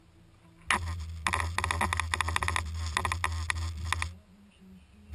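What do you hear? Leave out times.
Wind buffeting the microphone of a camera mounted on the side of an SUV driving over desert sand: a rapid, crackling rush over a low rumble.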